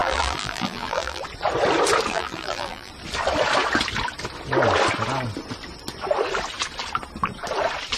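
Rubber boots wading through a shallow stream, a splash of water with each step, over and over.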